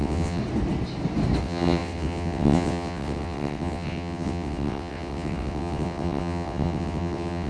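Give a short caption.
Long Island Rail Road commuter train running along the track, heard from inside the car: a steady low rumble of wheels on rail, with a few louder knocks now and then.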